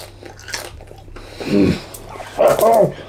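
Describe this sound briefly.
A person eating a thin-battered chip.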